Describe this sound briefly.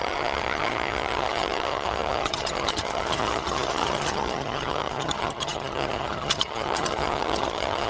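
A large-scale model of a Class 35 Hymek diesel locomotive and its rake of tank wagons running past on a miniature railway track. It makes a steady rumbling running noise.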